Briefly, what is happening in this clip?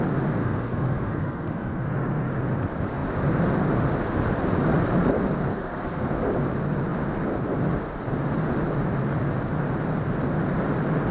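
Airflow rushing over the microphone of a camera mounted on a foam Multiplex Easy Glider RC model in flight: a continuous low rumbling noise that swells and fades as the model banks and changes speed.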